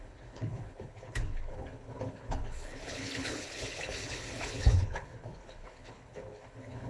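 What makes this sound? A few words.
water tap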